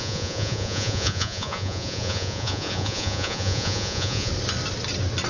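Fried rice sizzling on a hibachi steel griddle as two metal spatulas stir and scrape through it, with scattered sharp clicks of the spatulas on the steel.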